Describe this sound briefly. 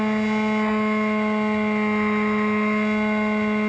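Motor and propeller of a SkyFly Max radio-controlled model plane, heard from its onboard camera, running with a steady, loud hum as the plane takes off and climbs.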